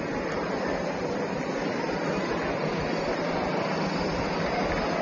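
Small drone's propellers whirring, a steady rushing noise that holds even throughout.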